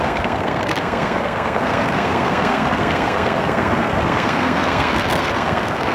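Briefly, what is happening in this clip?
Steady rush of wind on the microphone from a moving motorcycle, with the engine running steadily underneath.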